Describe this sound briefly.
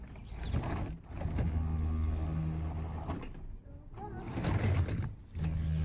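RC scale Land Rover Defender crawler driving, with a steady low motor hum.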